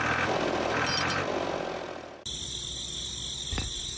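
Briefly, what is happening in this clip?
A motor engine running steadily.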